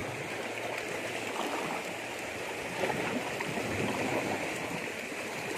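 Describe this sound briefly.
Shallow seawater lapping and washing over a reef flat, a soft, steady rushing.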